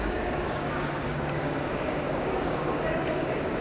Yerevan, Arménie - Erevan train station
A train is arriving into the Erevan station, and after, I made a short walk with passengers. It's a forbidden short sound. In fact, the police caught me and asked me to stop. Train is nearly the only thing a little special in Armenia. It comes from the Soviet era.
Yerevan, Armenia, 1 September 2018, 11:45